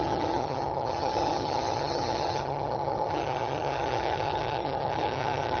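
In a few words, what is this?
RC excavator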